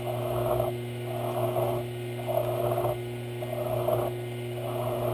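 Round file rasping against a brass rod spinning in a Sherline metal lathe, hand-shaping the brass in strokes about one a second, over the steady hum of the lathe's motor.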